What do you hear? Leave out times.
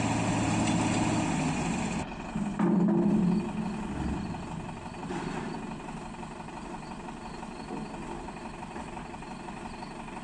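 Engine running steadily at idle.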